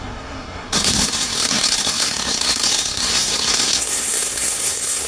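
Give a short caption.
Electric arc welding on steel box section: two weld runs, each a loud steady hiss.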